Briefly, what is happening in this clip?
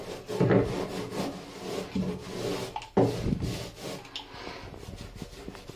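Paintbrush strokes brushing varnish onto wooden slats: bristles rubbing and swishing over the wood in irregular strokes, with an occasional sharper knock.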